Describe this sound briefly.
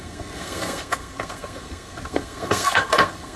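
Makeup palettes and product boxes being set down and shifted in a vanity drawer.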